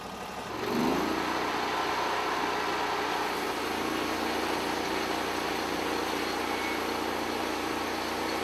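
Portable band sawmill's engine revs up about half a second in, then runs steadily under load as the band blade saws through a squared log.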